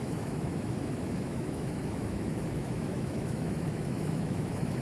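Steady rush of a fast-flowing river running over a stony bed, an even noise without breaks.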